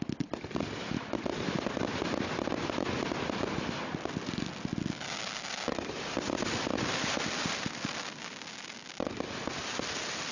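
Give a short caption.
Consumer aerial fireworks going off in fast, loud volleys: launch thumps and overhead bursts with crackling stars, broken by a few short lulls.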